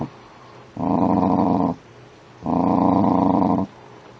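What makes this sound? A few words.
dog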